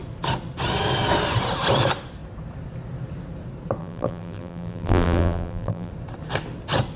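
Cordless drill boring a hole through a plastic bumper trim panel, running for about a second with a whine that rises and falls in pitch. Then scattered clicks and knocks as the panel and drill are handled, with a dull thump about four and a half seconds in.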